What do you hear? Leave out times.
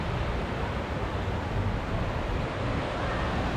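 Small waves breaking and washing in shallow surf: a steady rush of water, with wind rumbling on the microphone and faint distant voices of bathers.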